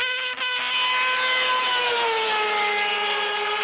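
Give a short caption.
Four-rotor rotary engine of a Mazda 787B Le Mans race car screaming at high revs as it drives past.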